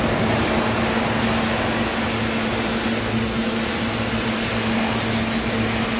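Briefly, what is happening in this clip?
Steady machinery hum with an even fan-like rushing noise, the sound of a running workshop machine such as a welding machine's cooling fan or the shop ventilation.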